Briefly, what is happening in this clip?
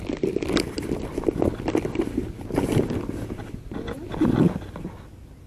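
Close handling noise from fishing tackle: a sharp click.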